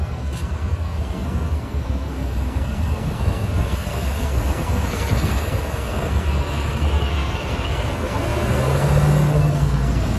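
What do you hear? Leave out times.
Buses and traffic passing on a street.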